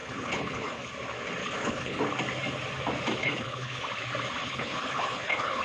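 Spiced onion-tomato masala paste sizzling and bubbling steadily in hot oil in an aluminium pot, with scattered light clicks of a steel ladle stirring it.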